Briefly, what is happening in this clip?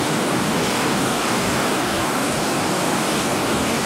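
Water cascading down rock ledges in small falls: a loud, steady rushing.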